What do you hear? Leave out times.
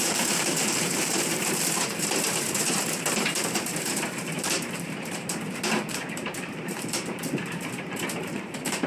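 Hailstones cracking on window glass.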